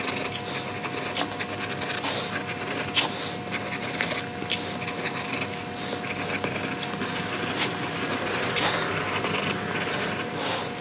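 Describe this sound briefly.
Graphite pencil scratching and tapping on drawing paper as small spots are dotted on, in irregular short ticks. A faint steady hum runs underneath.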